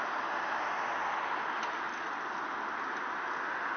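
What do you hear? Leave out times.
Steady, even background noise of distant town road traffic.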